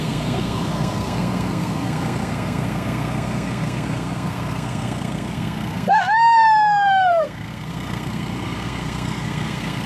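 Steady hum of an inflatable slide's electric air blower. About six seconds in, a loud, high-pitched whoop from a person that rises briefly and then falls away over about a second.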